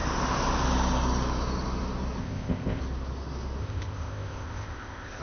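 A road vehicle driving past, its tyre and engine noise swelling to a peak about a second in and then fading, over a steady low engine hum.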